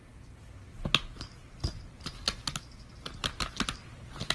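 Typing on a MacBook laptop keyboard: irregular key clicks begin about a second in and come several a second.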